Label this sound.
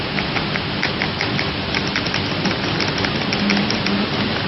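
touchscreen tapping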